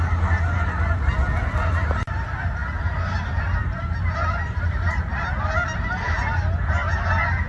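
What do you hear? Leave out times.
A flock of birds calling continuously, many honking calls overlapping, over a low steady hum.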